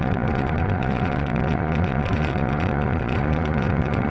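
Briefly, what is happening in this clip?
Class 750 'brejlovec' diesel locomotive running steadily under way, heard from inside the cab: an even engine and running noise with several steady whining tones over it.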